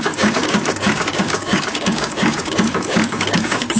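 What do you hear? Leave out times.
5 HP Galloway round rod hit-and-miss engine running: a fast, steady mechanical clatter from the engine and rig.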